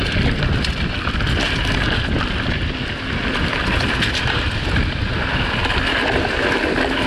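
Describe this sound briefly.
Wind rushing over the microphone and the steady rumble and rattle of a mountain bike riding fast downhill over a rough trail.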